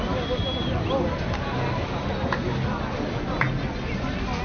sao Paulo, Rua Gen. Cameira, shops and street vendors